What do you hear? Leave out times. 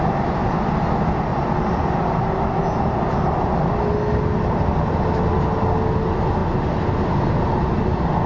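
Steady rumble of a moving Metro rail train heard from on board.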